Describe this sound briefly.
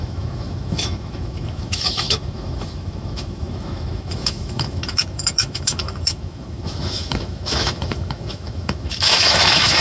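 Rustling and scattered clicks and taps of small objects being handled.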